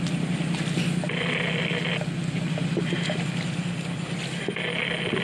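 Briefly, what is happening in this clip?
Water buffalo grazing in shallow flooded grass: scattered wet tearing and sloshing clicks as they crop the grass, over a steady low hum.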